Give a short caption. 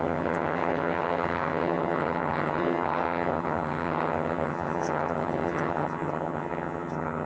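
Boeing 757-200's twin turbofan engines at climb power just after take-off.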